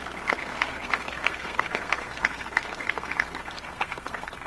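An audience of a roomful of people applauding, a dense patter of many hands clapping that thins slightly near the end.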